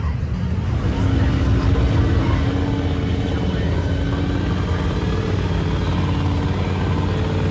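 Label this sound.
vehicle engine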